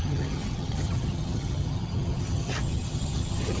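A Rottweiler nosing and pushing at loose soil to bury a bone, with a few faint scuffs, over a steady low rumble.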